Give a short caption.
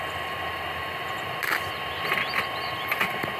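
Stick-welding arc from an AP Welding MMA-400 inverter welder, crackling and hissing steadily.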